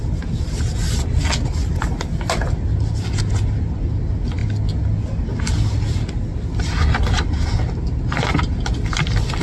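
Paper rustling as the pages of a thick stack of printed documents are leafed through and handled, in scattered short rustles with a sharp click a little over two seconds in, over a low steady room hum.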